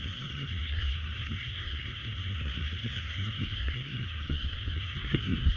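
Steady high-pitched chorus of calling animals, with short pulsed trills repeating about once a second, over a low rumble and a few soft thumps.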